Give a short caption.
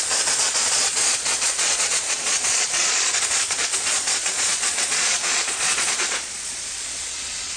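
Air-fed drywall texture hopper gun spraying thin mud for a fine-to-medium orange-peel texture: a loud hiss with a fast, fine spatter.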